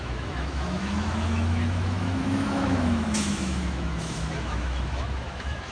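A bus passes at the curb: its engine rumble swells and its pitch rises then falls over a few seconds. Two short air-brake hisses come about a second apart near the middle.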